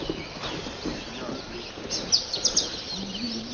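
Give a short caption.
Wild birds calling and chirping.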